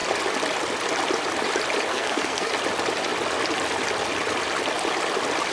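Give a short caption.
Shallow river water rushing over rocks in rapids, a steady unbroken rush with no breaks or changes.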